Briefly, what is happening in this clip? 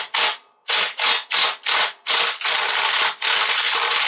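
Cordless Ryobi driver with a 9/16 deep socket running against the top motor mount bolts.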